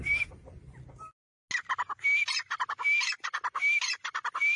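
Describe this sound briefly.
Grey francolin (desi teetar) calling.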